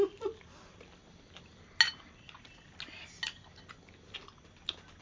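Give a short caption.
A metal spoon clinking and scraping on a ceramic plate of food.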